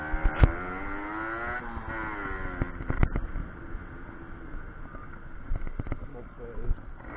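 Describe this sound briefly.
Single-cylinder 50 cc two-stroke engine of a 1992 Aprilia Classic 50 Custom moped revving up as the bike pulls away and accelerates, its pitch climbing, dropping back and climbing again with the gear changes.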